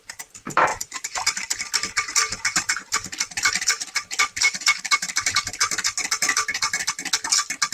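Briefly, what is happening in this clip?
Wire whisk beating a thin, runny yeast batter in a ceramic bowl: a rapid, continuous run of light clicks as the wires hit the bowl.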